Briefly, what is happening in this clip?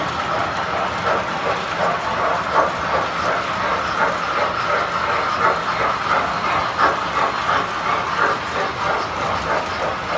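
Several Standard Gauge tinplate toy trains running at once: a steady metallic clatter of wheels rolling over three-rail track, full of small clicks, with no break.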